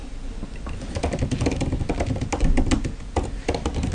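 Typing on a computer keyboard: an irregular run of key clicks as a terminal command is typed.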